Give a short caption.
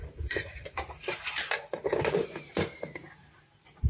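Irregular clicks and light rattles of small hard plastic and metal parts being handled: presser feet being taken from a plastic accessory box and set down on a sewing machine.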